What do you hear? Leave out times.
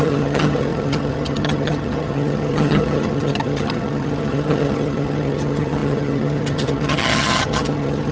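A steady droning hum made of a few fixed tones.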